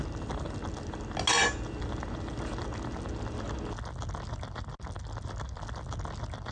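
Chopsticks stirring noodles in a metal pot, with one sharp clink against the pot about a second in, over the faint steady sound of the pot simmering on an aluminum can stove. The low simmering sound drops away about halfway through.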